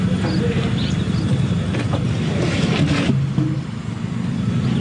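A large engine running steadily with a low drone. About three seconds in a brief hiss cuts off sharply, and the engine dips for a moment before picking up again.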